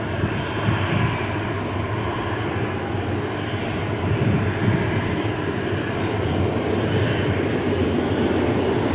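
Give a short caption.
Boeing 737-300's CFM56-3 turbofan engines at taxi power as the airliner rolls slowly past, a steady jet rumble.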